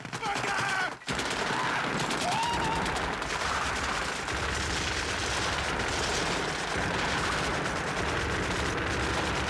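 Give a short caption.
Battle sound from a war film.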